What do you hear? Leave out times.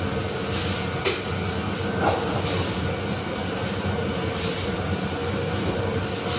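Heavy factory machinery running.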